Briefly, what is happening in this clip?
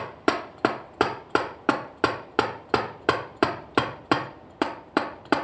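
Mallet blows on a chisel cutting into a limestone block, a sharp knock with a brief ring at each strike.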